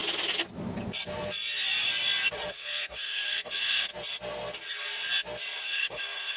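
Bench grinder wheel grinding the end of a thin steel rod: a bright, hissing grind over the motor's steady hum, broken by several brief gaps.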